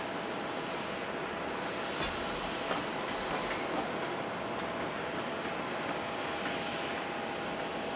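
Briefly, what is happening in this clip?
Boeing 777-300ER's twin GE90 turbofans running as the airliner rolls out after landing, a steady distant rushing noise with a faint steady whine in it.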